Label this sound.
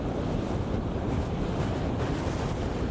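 wind noise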